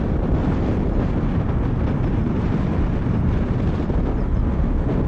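Steady wind rushing over the microphone of a moving motorcycle, with the bike's engine and road noise underneath.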